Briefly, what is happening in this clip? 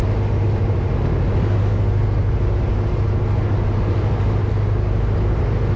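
A boat's engine running steadily with a low, even drone.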